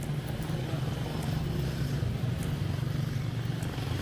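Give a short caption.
Street traffic: motorcycles and motorcycle tricycles running past, a steady low engine sound.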